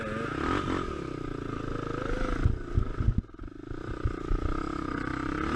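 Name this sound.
dirt bike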